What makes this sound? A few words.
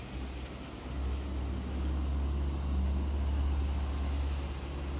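coach bus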